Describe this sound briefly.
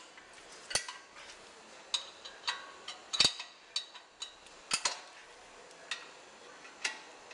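Sharp metallic clinks and clacks at irregular intervals, about a dozen, from a ratchet wrench working on the bolts of a front brake caliper bracket.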